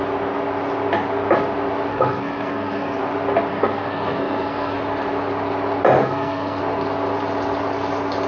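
Wooden spatula stirring chickpeas and onions in a nonstick pot, with scattered knocks and scrapes against the pot, the loudest about five and a half seconds in, over a steady hum.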